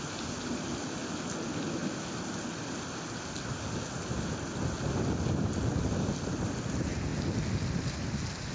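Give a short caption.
Heavy rain pouring steadily in a severe thunderstorm.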